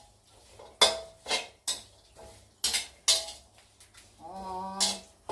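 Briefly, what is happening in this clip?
A metal spatula clanks and scrapes against a steel wok, stirring dry lemongrass, makrut lime leaves and chillies.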